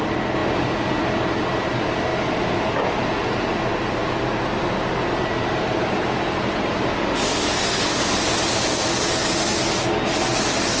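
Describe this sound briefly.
Paint spray gun hissing in trigger pulls as paint is sprayed onto a cabinet door.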